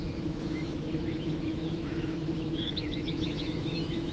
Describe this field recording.
Bees collecting pollen in Sycamore. Zoom H2N